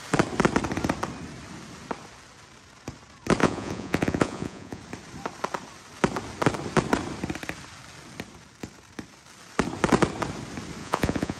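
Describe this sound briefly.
Aerial fireworks shells bursting in a continuous display.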